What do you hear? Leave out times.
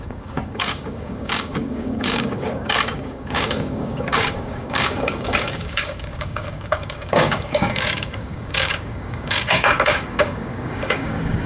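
Hand tools working on a rusty car front suspension.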